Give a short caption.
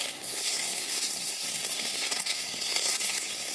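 Stick-welding arc: a coated electrode burning in a steady, crackling sizzle as a weld bead is run joining a steel hitch shank to a bench vise.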